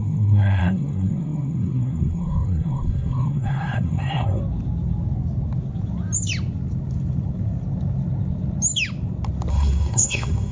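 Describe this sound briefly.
A baby macaque calling: first a run of short arched coos.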